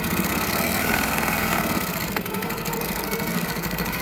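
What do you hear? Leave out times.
Quilting machine running as it stitches.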